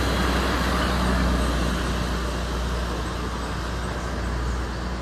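Steady background noise: a low rumble under an even hiss, with no bird calls.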